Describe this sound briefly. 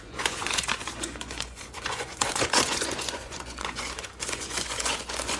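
Plastic courier mailer bag crinkling and rustling as it is handled, pulled open and torn, with many sharp crackles.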